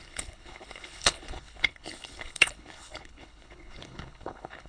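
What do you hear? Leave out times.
Close-miked chewing of a mouthful of cheesy bread: irregular crunching and crackling with wet mouth sounds.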